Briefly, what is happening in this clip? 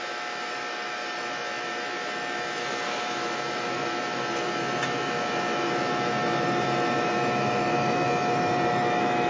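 NJ Transit Arrow III electric multiple-unit train moving off slowly, giving a steady whine of several tones over rumbling noise that grows gradually louder.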